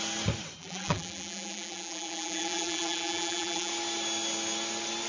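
Bosch GSB 120-LI 12 V cordless drill-driver running steadily under load as it drives a long 9 cm screw into a wooden board, with two sharp knocks about a second and a second in.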